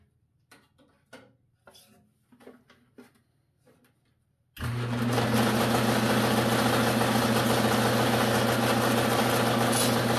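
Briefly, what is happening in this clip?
A few light taps and knocks as a piece of scrap wood is handled on the saw table.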